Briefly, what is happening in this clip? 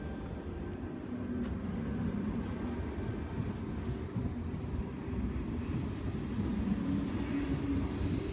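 Sydney Trains Tangara double-deck electric train pulling out of the platform, its motors and wheels running with a steady rumble that grows gradually louder.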